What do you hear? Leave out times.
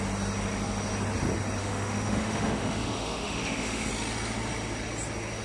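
Steady rushing noise of airport ramp machinery beside a parked airliner.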